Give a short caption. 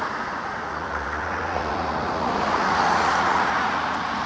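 Road traffic noise.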